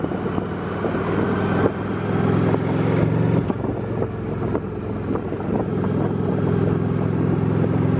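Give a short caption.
Honda Shadow V-twin motorcycle engine running steadily under way, heard from the rider's seat.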